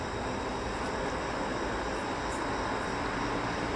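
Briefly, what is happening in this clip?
Steady rumble of highway traffic, an even continuous noise without breaks.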